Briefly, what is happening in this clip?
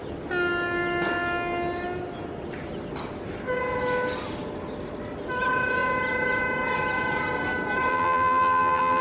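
WAP-5 electric locomotive's dual-tone horn sounding a series of blasts that switch between a lower and a higher tone.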